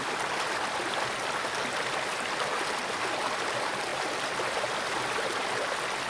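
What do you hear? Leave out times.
Fast-flowing freshwater creek rushing steadily: an even wash of moving water with no separate splashes or events.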